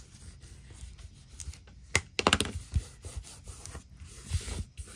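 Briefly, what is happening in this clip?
Handling noise of a handmade paper notebook: scattered light taps, rubs and paper rustles, with a few sharper clicks.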